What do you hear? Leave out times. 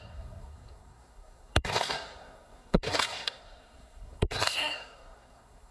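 Slow, deliberate fire from a Sig MCX Spear LT 5.56 rifle.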